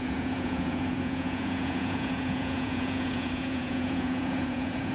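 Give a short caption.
Komatsu PC200 long-arm excavator's diesel engine running at a steady working hum as the arm digs in a ditch.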